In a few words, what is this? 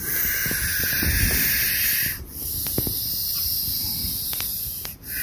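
snake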